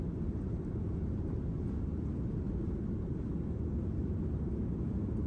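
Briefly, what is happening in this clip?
Steady low rumble from an Airbus A340-300 airliner, even and unchanging throughout.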